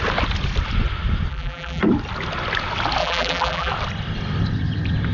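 Paddling a solo Old Town Penobscot 164 canoe: paddle strokes splashing and water trickling, over a steady low wind rumble on the microphone. One sharp, loud knock about one and a half seconds in.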